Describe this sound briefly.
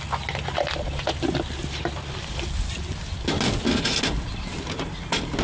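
Ground beef and diced onion cooking in a cast-iron skillet on a grill: scattered crackles and clicks.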